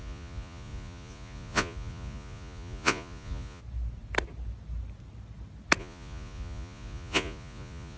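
A cat chewing and tugging at an elastic hair tie on a person's wrist: six sharp clicks, irregularly about a second and a half apart, over a faint low hum.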